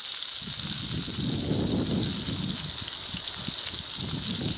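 Thick slab of wild hog bacon sizzling in an iron skillet, a steady hiss. A low, uneven rumble joins in about half a second in.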